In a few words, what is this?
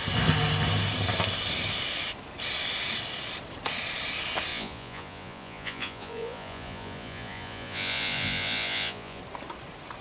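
spray can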